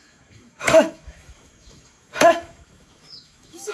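A heavy wooden pole striking down: two loud thuds about a second and a half apart, and a third just before the end.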